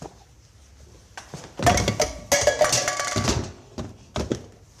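Metal pieces clattering and clanking together for about two seconds, with a ringing metallic tone, followed by a couple of single knocks.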